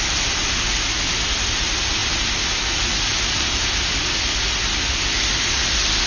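Pork belly strips and hotdogs sizzling on an electric grill plate: a steady, even hiss of fat frying.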